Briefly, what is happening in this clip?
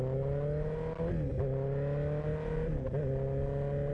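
Suzuki sport motorcycle engine accelerating hard.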